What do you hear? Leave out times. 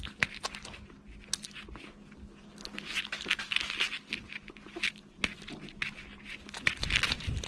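Irregular rustling, scratching and sharp clicks from Maltese dogs moving about, with fur and paws brushing and knocking against the camera.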